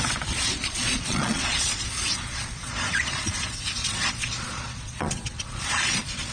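Compressed-air blow gun with a rubber tip pressed to an engine's oil drain hole, hissing in irregular short bursts as air is forced into the sump to push the old oil out. Two louder bursts come in the last third.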